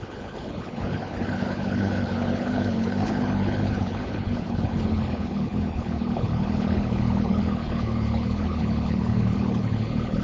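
Motorcycle engine running steadily, its note clearer from about a second in and dropping away near the end, with wind noise on the microphone.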